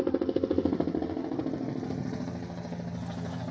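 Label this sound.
helicopter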